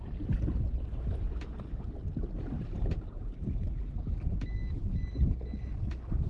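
Wind buffeting the microphone and water lapping against a fishing kayak's hull, with sharp clicks about every second and a half and a short run of high beeps near the end.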